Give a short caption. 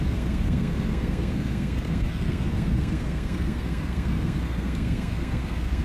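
Steady rain falling.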